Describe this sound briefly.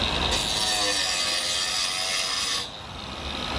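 Angle grinder running at full speed, grinding a groove into a flat roof tile.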